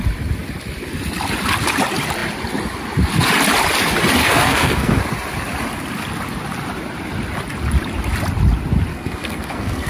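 Shallow surf washing and lapping in the shallows, with wind buffeting the microphone. A louder wash of water comes through about three seconds in and lasts a second or so.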